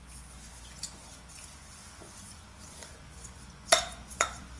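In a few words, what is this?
scissors on glass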